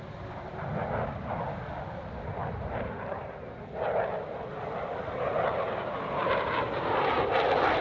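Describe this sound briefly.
Jet noise from an RAF Eurofighter Typhoon's twin EJ200 turbofans during a display.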